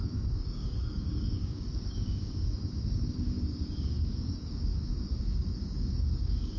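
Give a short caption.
Cicadas singing in a steady, unbroken high drone, with a few faint short bird chirps and a low rumble underneath.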